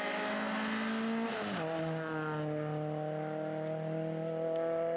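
Rally car engine at high revs as the car goes past. Its pitch drops sharply about two seconds in, then climbs steadily as it accelerates away uphill.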